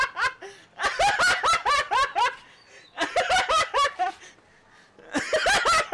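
A woman laughing hard in four fits of rapid high-pitched "ha-ha" pulses, each lasting about a second, with short breaths between them.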